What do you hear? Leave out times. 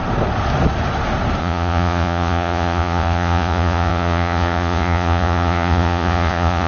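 Standard TSC-513 4x4 combine harvester running steadily while it drives through heavy mud in a rice paddy, its engine and machinery making an even, continuous noise.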